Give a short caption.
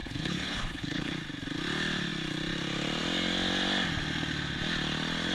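Honda CRF250X dirt bike's single-cylinder four-stroke engine running under way, its revs rising and falling as the throttle is worked.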